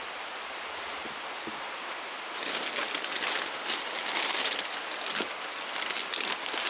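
Clear plastic parts bags crinkling in the hands, in repeated bursts from about two and a half seconds in, over a steady hiss. A single sharp click at the very start.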